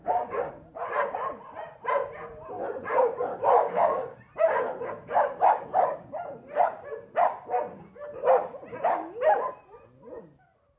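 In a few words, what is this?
dog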